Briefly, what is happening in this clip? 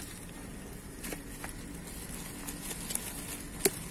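Plastic wet-food pouch crinkling in a hand, with scattered small clicks of a kitten licking and lapping food from it.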